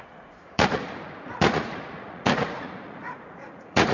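Aerial firework shells bursting in the sky: four loud bangs roughly a second apart, each trailing off in a fading rumble.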